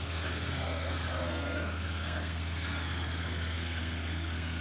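Handheld electric rotary car polisher running steadily, its foam pad buffing the painted tailgate.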